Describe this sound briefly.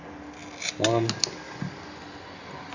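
Scissors snipping a soft 1 mm silicone thermal pad.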